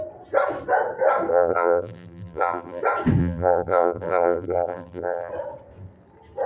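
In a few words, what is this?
dog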